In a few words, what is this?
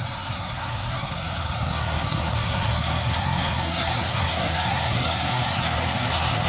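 tractor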